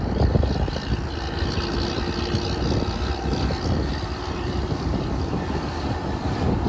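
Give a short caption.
Interstate highway traffic passing steadily, heavy trucks among it: a continuous rumble and tyre rush that swells and eases as vehicles go by, with faint whines from engines and tyres.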